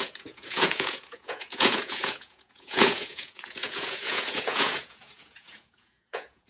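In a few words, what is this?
plastic bag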